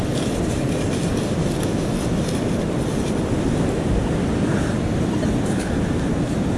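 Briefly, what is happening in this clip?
Wind buffeting the microphone over ocean surf.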